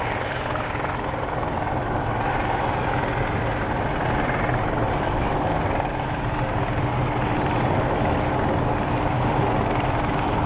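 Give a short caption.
Airbus EC120B Colibri helicopter hover-taxiing low, its single turboshaft engine and rotors running with a steady, unbroken drone.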